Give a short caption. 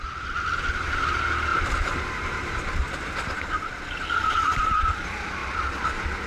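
Go-kart engine running at racing speed through a lap, with wind rumbling on the onboard microphone. Tyres squeal in several bursts through the corners.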